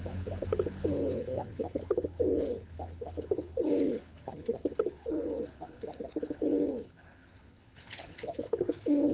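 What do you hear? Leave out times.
Domestic pigeon cooing.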